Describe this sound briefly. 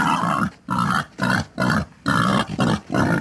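Wild boar grunting.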